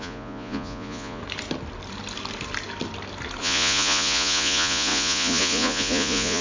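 Small shallots sizzling in hot oil in a frying pan and being stirred with a spatula; the loud sizzle starts suddenly about three and a half seconds in. Before it, faint clicks and water sounds from a hand pump drawing water from a large drinking-water bottle.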